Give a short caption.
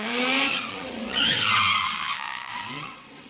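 BMW E30 drifting in tight donuts. Its engine revs up and down over and over while the rear tyres squeal and skid.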